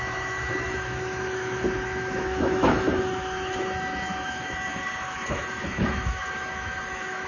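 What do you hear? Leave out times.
Garbage truck running at a standstill, its machinery giving several steady whining tones over a hiss.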